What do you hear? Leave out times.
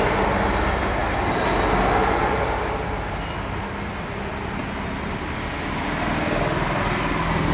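Road traffic going past.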